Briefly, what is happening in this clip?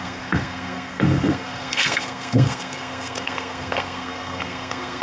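Handling noise: scattered clicks and light knocks as a yellow LAN cable plug and the opened plastic casing of a Huawei B315s-936 modem are handled.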